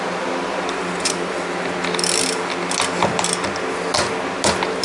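Shop fan humming steadily, with a few scattered sharp metal clicks and knocks from tools and motorcycle parts being handled, the two loudest about four and four and a half seconds in.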